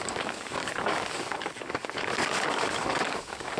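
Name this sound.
plastic sheeting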